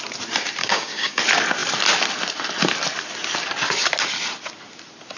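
Paper being handled, rustling and crinkling as a string of irregular crackles and soft taps that dies down about four and a half seconds in.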